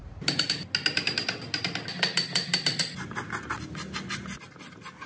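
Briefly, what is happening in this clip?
Woodworking tool sounds in several cut-together takes.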